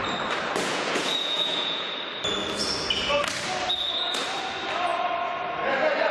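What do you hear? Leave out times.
Indoor hockey play in a sports hall: sharp knocks of sticks and ball on the wooden floor, many of them scattered through, with short high squeaks, amid players' shouts and spectators' voices, all echoing in the hall.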